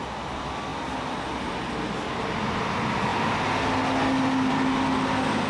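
Traffic on a busy road: a vehicle drives past, its noise swelling to a peak about four to five seconds in, with a steady engine hum, then easing off.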